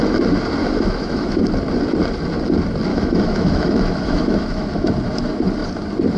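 Wind buffeting the microphone and rain noise while moving along a wet road, with soft irregular thumps about twice a second.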